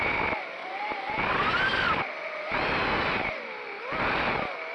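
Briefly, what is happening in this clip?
FPV quadcopter's brushless motors and propellers whining, the pitch rising and falling as the throttle changes, over a loud rush of wind and prop wash on the onboard camera's microphone. The low rush drops away briefly several times as the throttle is cut.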